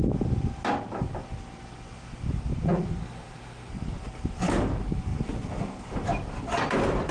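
Metal knocks and clanks from handling a step van's tubular steel seat frame, with a sharp knock about half a second in, a louder one about four and a half seconds in and a quick cluster of clanks near the end, over a low background rumble.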